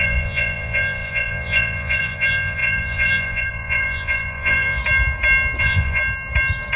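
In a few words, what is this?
crossing bell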